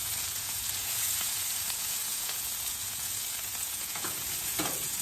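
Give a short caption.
Sausage links, ground breakfast sausage and bacon sizzling on a Blackstone 28-inch steel flat-top griddle, a steady hiss, with a few sharp clicks of metal tongs on the griddle as the bacon is lifted off.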